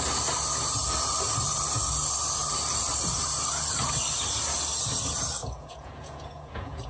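A steady hiss that cuts off suddenly about five and a half seconds in, followed by a few faint clicks.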